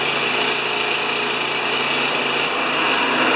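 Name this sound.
lawn mower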